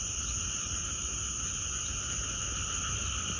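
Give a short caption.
Steady insect chorus: a continuous high-pitched buzz over a fainter, lower buzzing band.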